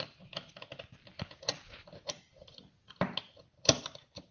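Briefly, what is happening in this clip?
Small steel parts of an M1 Garand trigger group clicking and scraping as they are handled and fitted into the trigger housing against a stiff new hammer spring. Sharp clicks come at irregular intervals.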